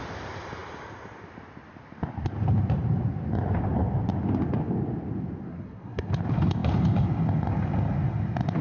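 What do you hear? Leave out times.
Fireworks display.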